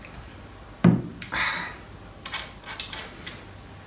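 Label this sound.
tablets on desk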